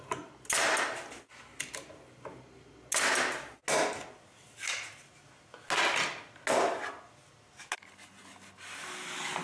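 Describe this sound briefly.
Hand work on wood: light clicks and knocks.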